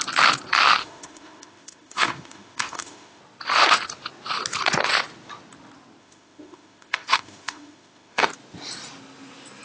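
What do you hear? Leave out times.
Computer keyboard typing in short irregular bursts of keystrokes.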